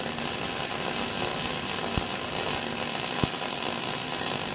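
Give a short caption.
A MIG welder's arc running steadily in one continuous bead, welding a steel reinforcement plate onto a car's strut tower.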